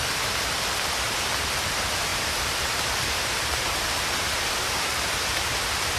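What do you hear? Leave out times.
A steady, even hiss of noise that holds one level throughout, with a low rumble underneath and no distinct events.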